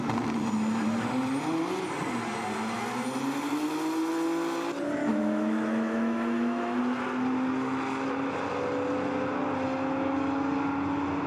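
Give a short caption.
Dodge Stealth's V6, fitted with a Borg Warner S380 single turbo running 23 psi of boost, at full throttle on a drag-strip pass.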